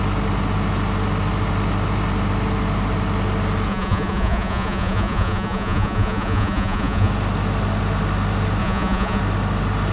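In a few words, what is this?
diesel generator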